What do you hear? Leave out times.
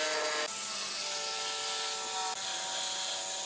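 Electric jigsaw cutting a curve through a wooden board: a steady motor whine over the rasp of the reciprocating blade.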